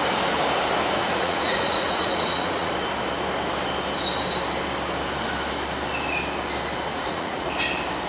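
Class 153 diesel multiple units running slowly along the platform, their wheels giving short high squeals on and off over the steady running noise. A brief knock near the end.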